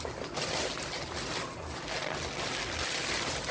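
Plastic courier bags and wrapped parcels rustling and crinkling as they are handled, in several short bursts. The loudest burst comes about two and a half seconds in.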